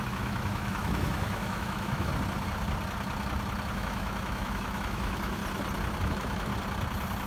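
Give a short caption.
Heavy diesel engine of earthmoving machinery running steadily.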